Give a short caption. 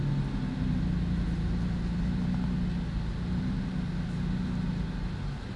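Jeep engine running at low speed as the vehicle crawls along a rough forest trail, a steady low rumble.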